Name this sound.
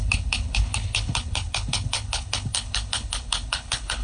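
paintbrush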